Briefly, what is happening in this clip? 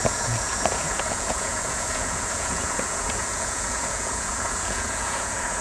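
Steady high-pitched insect drone.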